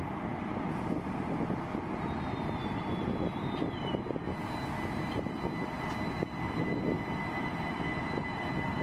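ICE 1 power car moving slowly along the platform, a steady mechanical rumble with the whine of its traction equipment. A high tone slides down about three and a half seconds in, and steady high whining tones set in about halfway.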